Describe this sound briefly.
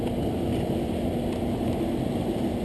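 Small automatic scooter engine idling steadily, heard close up.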